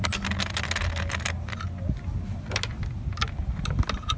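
Light metal clicks and clatter of a screwdriver and crimped ring-terminal wires being handled at a scooter battery's terminal bolts: a quick cluster in the first second and a half, then single clicks spaced out after that.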